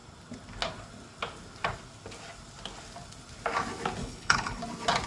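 Wooden spoon stirring fried courgettes and aubergine in a cast iron casserole dish, with a series of light knocks of the spoon against the pot, over a faint sizzle of onions and red peppers frying in a pan.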